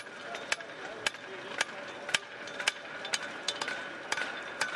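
Hand hammer striking hot steel on an anvil, about two blows a second, with fainter knocks between them, over a faint steady high tone. This is blacksmiths forging tongs from round bar stock.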